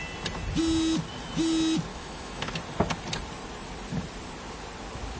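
A steady, high-pitched insect chorus buzzing throughout. Early on, two pairs of short low hoots sound, and a few sharp knocks come about two and a half seconds in.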